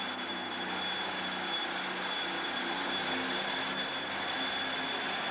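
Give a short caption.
British Rail Class 150 Sprinter diesel multiple unit pulling out of the platform, its underfloor diesel engines running under load with notes that shift in pitch, over a steady high whine.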